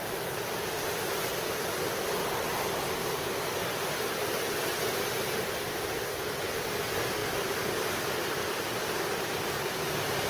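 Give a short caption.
River in flash flood: fast, muddy floodwater rushing and churning through standing waves, a loud, steady rushing noise that does not let up.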